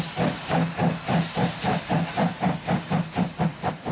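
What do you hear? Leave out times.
Steam locomotives. First comes loud steam hissing.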